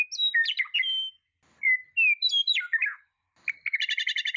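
Western meadowlark singing: two runs of flute-like whistled notes that slide up and down, followed near the end by a fast, even chattering rattle of about a dozen notes a second.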